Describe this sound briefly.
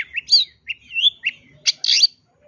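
Long-tailed shrike (cendet) singing a fast, varied run of short chirping notes full of mimicked phrases.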